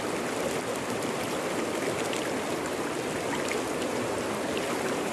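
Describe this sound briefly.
Fast-flowing river running over rocks: a steady, even rush of water.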